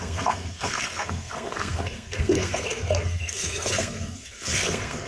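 Water poured from a mug splashing over the mesh of an air-conditioner filter and onto the ground in uneven surges, as a hand rubs the wet filter to wash the dust out.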